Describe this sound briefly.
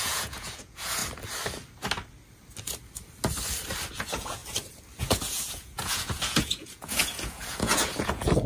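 Paper and card being handled: the glossy card gatefold sleeve and printed paper insert of an LP rustle, slide and scrape in irregular bursts, with sharp little taps and clicks throughout.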